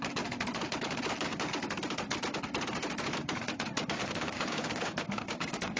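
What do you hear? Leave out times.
Tuner cars, a yellow Mazda RX-7 among them, held on a two-step launch-control rev limiter. The exhausts give a loud, rapid, unbroken crackle of backfire pops and bangs, like machine-gun fire.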